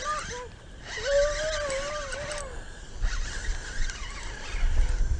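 Spinning reel being cranked to reel in a small hooked fish, with a low wind rumble on the microphone that grows in the second half.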